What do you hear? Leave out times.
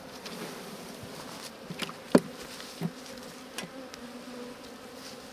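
Many honeybees buzzing steadily in a close, continuous hum as a package of bees is poured into a hive. Over it come knocks and taps from handling the can and hive woodwork.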